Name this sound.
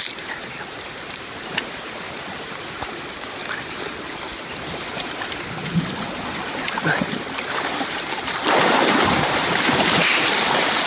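water splashing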